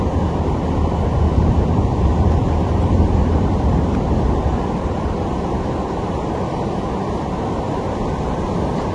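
Muddy floodwater rushing through a street: a steady, deep rush of water that never lets up.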